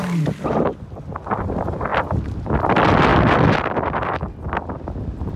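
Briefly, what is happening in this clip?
Dodge Charger's V8 revving hard through burnouts and donuts, rear tyres spinning and squealing on the asphalt.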